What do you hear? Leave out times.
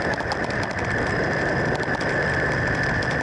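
1979 Honda CX500 motorcycle's liquid-cooled V-twin running steadily on the move, mixed with steady wind rush on the bike-mounted microphone.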